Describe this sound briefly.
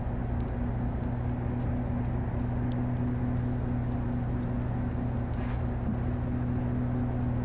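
Mitsubishi Fuso LKG-MP37FKF city bus's diesel engine heard from inside the cabin.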